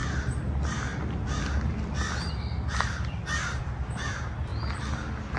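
A bird calling in a steady series of about nine calls, roughly three every two seconds, growing fainter near the end, over a steady low rumble.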